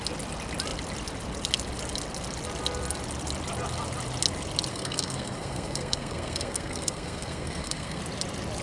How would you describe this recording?
Fontaine Wallace, eau potable, boulevard Richard Lenoir - Paris